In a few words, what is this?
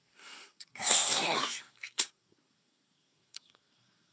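noise burst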